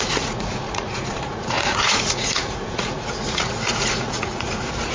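Small cardboard nail-polish carton being handled and opened: scattered short scrapes, rustles and ticks of paperboard under the fingers, loudest about two seconds in.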